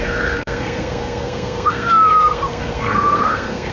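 A few soft whistled notes: the clearest, about two seconds in, slides downward, and a softer one follows a second later. A faint steady hum runs underneath.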